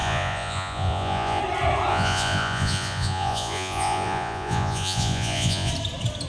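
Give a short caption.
Basketball dribbled on a hardwood court, a run of low bounces, mixed with players calling out, all echoing in a large indoor sports hall.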